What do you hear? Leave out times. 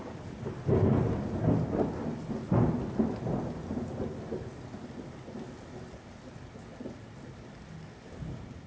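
Thunder rumbling over steady rain.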